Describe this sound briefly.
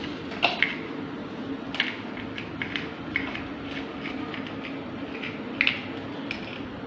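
Irregular light clicks and taps of plastic toy building blocks being knocked about and mouthed by kittens, over a steady low hum.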